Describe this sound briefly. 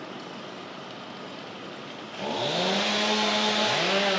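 Chainsaw engine idling.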